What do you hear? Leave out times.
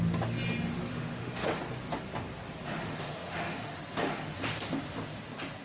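Scattered knocks and clicks from the air filter housing of a Honda Activa scooter being handled and pushed back into place by hand.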